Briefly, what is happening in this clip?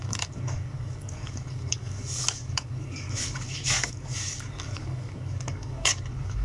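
Small clicks, taps and light rustling of fingers handling a laptop's battery cable and plug against the motherboard.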